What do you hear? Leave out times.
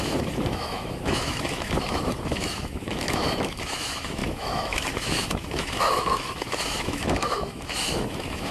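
Downhill mountain bike running fast over a dry, rocky dirt trail: wind buffeting the microphone, tyre noise, and the bike rattling with many short knocks over rough ground.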